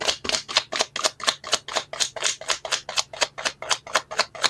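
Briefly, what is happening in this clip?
A deck of tarot cards being shuffled by hand.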